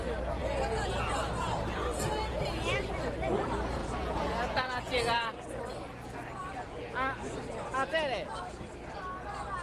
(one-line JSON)
{"title": "Ketagalan Boulevard, Taipei - Farmers' protests", "date": "2011-07-16 21:30:00", "description": "Farmers' protests, Sony ECM-MS907, Sony Hi-MD MZ-RH1+ Zoom H4n", "latitude": "25.04", "longitude": "121.52", "altitude": "8", "timezone": "Asia/Taipei"}